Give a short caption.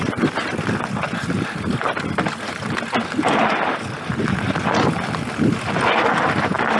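Mountain bike descending a dirt singletrack: the tyres rolling and scrabbling over loose dirt and stones.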